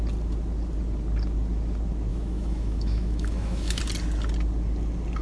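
A person chewing a mouthful of McDonald's cheeseburger with small wet clicks, and a brief crackly burst about three and a half seconds in, over a steady low rumble.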